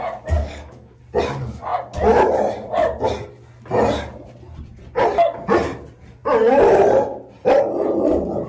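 A muzzled pit bull barking over and over, in loud bursts about once or twice a second, a few of them drawn out longer.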